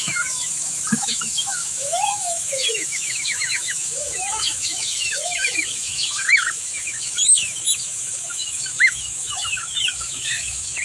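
Ducklings in a flock of Muscovy ducks peeping constantly in many short high chirps, with a few louder sharp calls about six, seven and eight and a half seconds in.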